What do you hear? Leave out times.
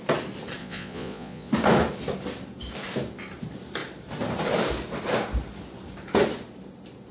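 Grocery packages being handled and set down on a tile floor: scattered short knocks and clicks of boxes, cans and bottles, with bursts of crinkling packaging. Quiet voices come in now and then.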